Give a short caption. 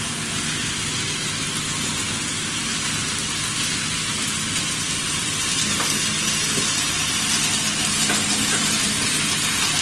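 N-scale model trains running through a fiddle yard: a steady rolling hiss of small wheels on the track over a faint motor hum.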